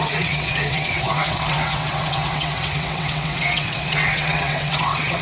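Sliced onion, garlic and ginger sizzling in hot oil in a frying pan, an even hiss with frequent small crackling pops, over a steady low hum.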